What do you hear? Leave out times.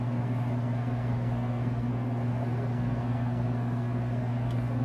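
A steady low hum runs throughout.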